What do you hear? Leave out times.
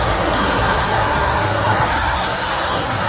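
Steady interstate highway traffic: tyres and engines of cars and tractor-trailers passing.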